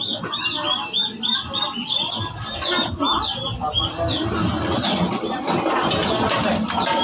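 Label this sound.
bird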